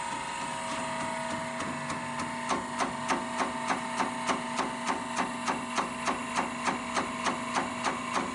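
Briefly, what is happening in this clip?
Diesel injector test bench running: its motor-driven high-pressure pump hums steadily with a few fixed whining tones.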